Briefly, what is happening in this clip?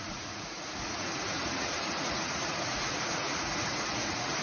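Fall Creek Falls, a waterfall, rushing steadily as one continuous wash of falling water.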